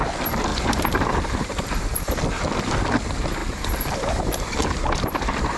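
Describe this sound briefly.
Mountain bike riding fast downhill on a dirt trail: wind buffeting the microphone over the rumble and rattle of tyres and frame on the rough ground.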